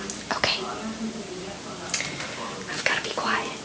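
A girl whispering quietly, a few faint hushed words that the transcript does not catch.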